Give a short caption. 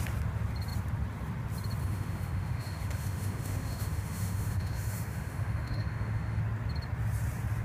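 Outdoor ambience in an open field: a steady low rumble.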